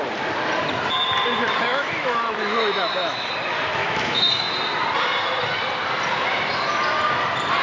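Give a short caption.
Busy volleyball hall: many voices talking and calling out across several courts, with sneakers squeaking on the hardwood floor and volleyballs being hit and bouncing, all echoing in the large gym.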